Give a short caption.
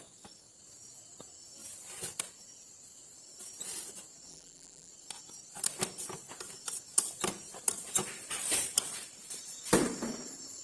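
Plastic rice paddle scooping cooked rice from an electric rice cooker's inner pot into a ceramic bowl.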